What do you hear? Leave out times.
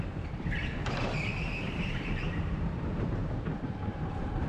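Electric go-kart driven hard, heard from onboard: a continuous rumble of the kart running over tarmac, with the tyres squealing again and again through the corners.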